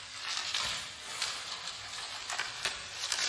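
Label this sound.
bubble wrap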